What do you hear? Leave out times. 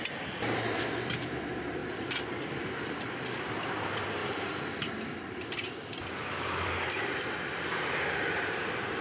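Scattered metallic clinks and clanks of a steel lever bar working against a welded steel frame as a tyre's bead is broken by hand, over a steady background noise.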